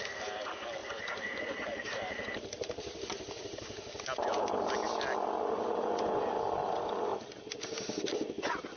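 Field radio transmission: a burst of squelchy, narrow-band radio sound about three seconds long near the middle, starting and cutting off abruptly, over outdoor ambience with scattered clicks.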